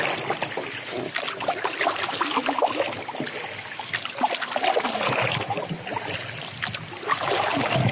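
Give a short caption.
Water swishing around a small boat as it moves along, in uneven swells.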